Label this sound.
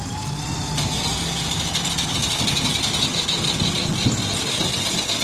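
tractor engine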